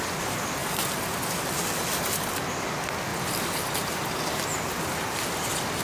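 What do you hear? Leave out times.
Leafy greens being picked by hand: faint leaf rustles and stem snaps over a steady outdoor hiss.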